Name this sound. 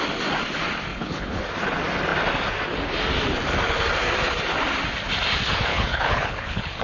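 skis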